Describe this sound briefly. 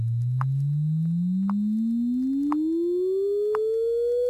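Test-tone frequency sweep from a vinyl stereo demonstration record.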